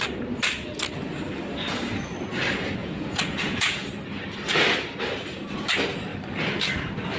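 Plastic pins of a large pin-art board clicking as a hand presses into them and brushes across them, in a handful of irregular sharp clicks.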